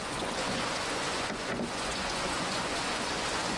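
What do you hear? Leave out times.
Heavy rain coming down hard, a steady even hiss.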